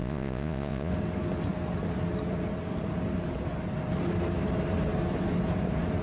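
Steady low machine roar with a constant hum running through it, getting a little louder after a cut about three and a half seconds in.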